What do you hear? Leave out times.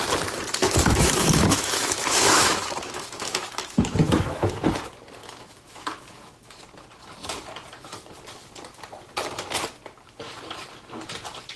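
Clear plastic bag crinkling and rustling as it is handled and filled with small medical supplies, with scattered clicks and knocks. It is busiest for the first two-thirds and quieter.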